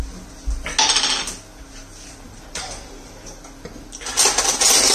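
Rummaging through kitchen shelves, moving jars and containers about: two dull knocks in the first second, a short run of clattering and clinking about a second in, and a longer, louder run of clinking near the end.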